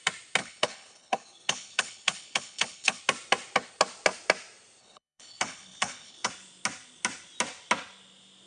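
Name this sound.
wood chopping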